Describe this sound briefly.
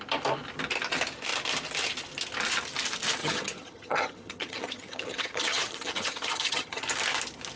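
Rotary tool whining at high speed against the wood.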